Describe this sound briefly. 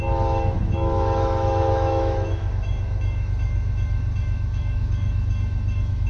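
CSX freight locomotive's multi-chime air horn sounding three blasts, long, short, long, as the train approaches. A steady low rumble runs underneath, with the faint ringing of a grade-crossing bell.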